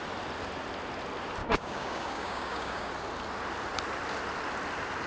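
Fast river current rushing over rocks as a steady wash of water noise, with one sharp knock a little under one and a half seconds in.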